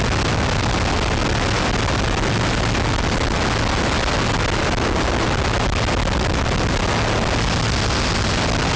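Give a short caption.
Small single-engine jump plane's engine and propeller droning steadily, heard loud inside the cabin, with rushing air noise over it.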